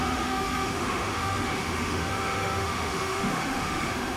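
Mazak Multiplex W-200 CNC turning center running under power: the steady hum of its pump motors and cooling fans, with a few steady tones over it.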